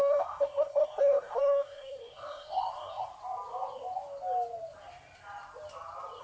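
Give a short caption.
Zebra dove cooing.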